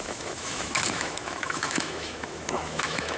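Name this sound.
slalom gates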